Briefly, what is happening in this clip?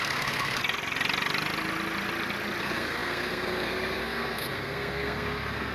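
Massey Ferguson 240 tractor's three-cylinder diesel engine running steadily, its note rising gradually as it pulls a loaded trailer away.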